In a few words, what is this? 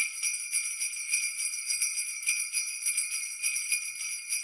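jingle bells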